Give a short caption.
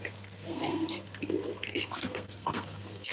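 A person eating close to the microphone: chicken in coconut-milk sauce with rice. Chewing and biting with irregular small crunches and clicks.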